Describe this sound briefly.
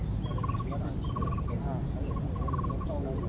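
Black-browed barbet calling.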